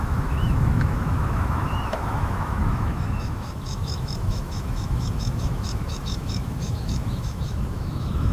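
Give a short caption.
Small songbirds singing.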